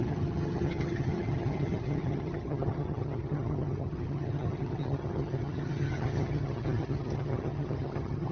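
Auto-rickshaw's small engine running steadily as it drives along, heard from inside the open passenger cabin with road and wind noise.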